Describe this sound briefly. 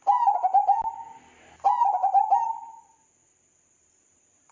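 Zebra dove (perkutut) cooing.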